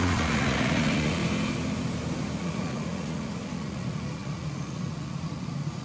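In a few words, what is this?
vehicle engine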